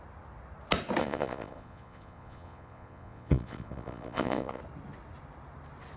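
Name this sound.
hand tools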